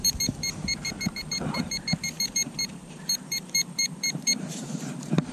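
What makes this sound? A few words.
pinpointer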